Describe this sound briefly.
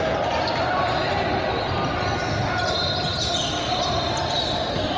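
A basketball being dribbled and bounced on a hardwood gym floor during play, with indistinct voices of players and spectators echoing in the hall.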